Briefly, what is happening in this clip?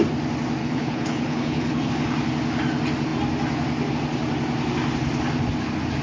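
Drum concrete mixer running with a steady low mechanical drone.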